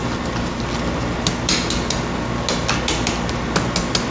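Light, irregular clicks of a chef's knife on a wooden cutting board as large green onion bulbs are smashed with the flat of the blade, about three clicks a second.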